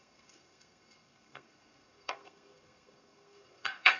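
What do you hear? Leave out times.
Small clicks and taps of a paring knife and tomatoes being handled over a wooden plate and cutting board.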